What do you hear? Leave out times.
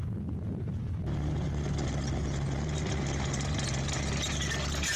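A tracked armoured vehicle's engine runs hard as the vehicle drives over rocky ground, a steady heavy drone.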